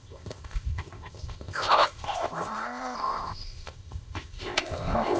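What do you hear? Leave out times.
A flock of hens clucking and calling as they peck at food on a plastic tray.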